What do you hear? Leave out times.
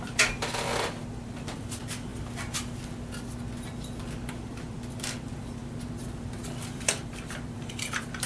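Irwin Quick-Grip bar clamps being handled and tightened onto a board on a workbench: irregular clicks and clacks from the trigger grips, with knocks of clamp and wood on the bench, over a steady low hum.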